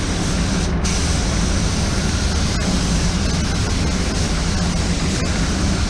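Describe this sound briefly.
Paint booth airflow running with a steady low rumble, under the air hiss of a spray gun applying paint.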